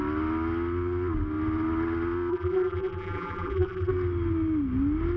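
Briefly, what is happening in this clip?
Aprilia RSV4's V4 engine heard from on board at track speed, revving up through the gears with a sudden drop in pitch at each upshift.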